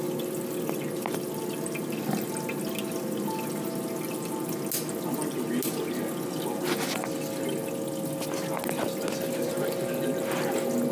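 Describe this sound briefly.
Reef aquarium with a sump: water trickling and dripping steadily over a constant pump hum, with a few sharp ticks scattered through.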